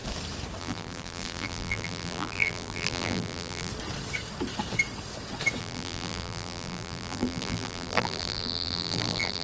Bourgueil, France - Cows eating grass in Bourgueil
Cows pushing their heads through a squeaky metal fence, breathing on the sound recorder to eat grass.
The grass is always greener on the other side...